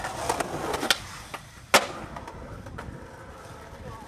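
Skateboard wheels rolling on concrete, a sharp pop about a second in, a quieter moment, then a loud crack of the board landing about two seconds in, and quieter rolling after it. This is an ollie or trick popped off the top of a stair set and landed at the bottom.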